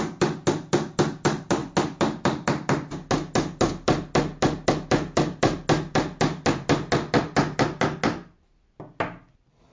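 Claw hammer driving a brass-headed upholstery tack through leather into the bellows: quick, even taps about four a second for some eight seconds, then they stop, with one more knock about a second later.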